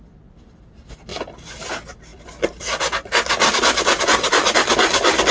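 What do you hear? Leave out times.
Corrugated cardboard mailer being cut and torn open by hand: a few scattered scratches.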